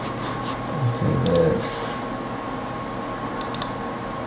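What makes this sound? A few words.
computer mouse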